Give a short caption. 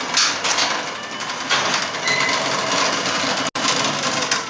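Dominator garage door opener running, its motor and drive lifting a sectional garage door open: a steady, dense mechanical noise, broken by three very short gaps.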